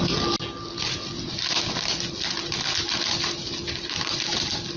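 Plastic spice packet crinkling faintly as it is handled and tipped to pour, a run of small irregular rustles that thickens about one and a half seconds in.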